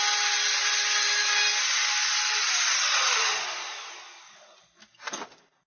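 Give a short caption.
Handheld router with a 3/8-inch roundover bit running and cutting the edges of a wooden board, four runs in all.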